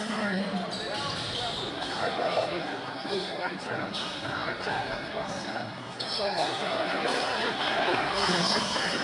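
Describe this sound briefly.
Crowd voices in a large gym, with a basketball being dribbled on the hardwood court.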